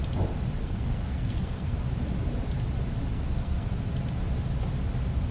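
Computer mouse clicking about five times, spaced a second or so apart, each a quick double click of press and release. The clicks place points around an outline being digitized. A low steady room hum runs underneath.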